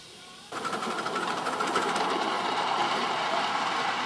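A loud, rapid mechanical clatter cuts in abruptly about a second in and runs on steadily.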